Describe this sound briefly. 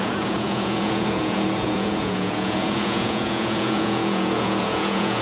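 Jet boat's engine running at speed, its pitch rising and falling with the throttle.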